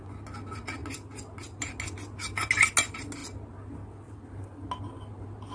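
A small metal spoon scraping and clinking against a tiny brass bowl as its contents are emptied into a miniature aluminium pressure cooker. There are rapid clinks and scrapes, loudest about two seconds in, then a few scattered taps.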